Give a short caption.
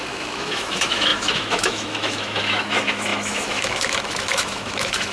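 Car driving on a rough road with steady engine and road noise.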